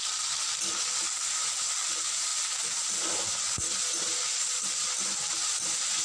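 Chopped onion sizzling in hot oil in a kadhai, a steady hiss, with one light knock about three and a half seconds in.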